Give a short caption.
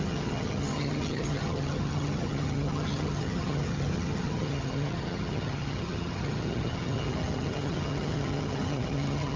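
City bus engine and drivetrain heard from inside the passenger cabin while it drives in traffic, a steady low rumble whose pitch rises and falls as the bus speeds up and slows.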